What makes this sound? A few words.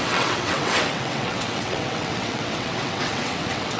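sheet metal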